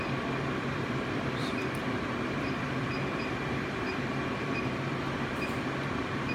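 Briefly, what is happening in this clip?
Continuous inkjet coding printer running: a steady mechanical hum and hiss from its ink system.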